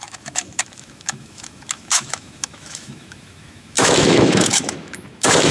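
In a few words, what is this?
rifle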